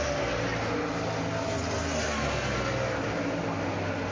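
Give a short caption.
NASCAR Cup Series race cars' V8 engines running laps in practice. They make a steady, dense drone whose pitch slowly rises and falls as the cars move around the track.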